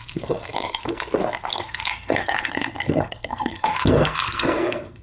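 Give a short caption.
Close-miked eating sounds: slurping and chewing spicy stir-fried noodles.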